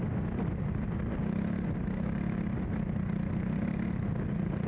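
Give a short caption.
Go-kart engine running hard under race throttle, heard close from an onboard camera on the kart; its steady drone dips and recovers slightly a few times as the kart goes through the turns.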